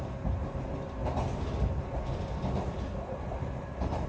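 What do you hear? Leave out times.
Echizen Railway electric railcar running at steady speed, heard from inside the car. A low rumble and a steady motor whine made of several held tones sit under irregular knocks as the wheels pass over rail joints.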